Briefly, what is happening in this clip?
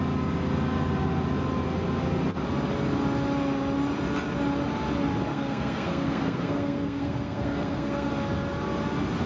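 Komatsu PC800LC hydraulic excavator's six-cylinder diesel engine working under load through a dig-and-load cycle, its pitch rising and falling slightly as the hydraulics pull.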